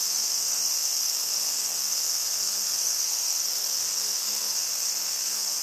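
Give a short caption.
Steady high-pitched drone of an outdoor insect chorus, unbroken throughout, with a few faint ticks here and there.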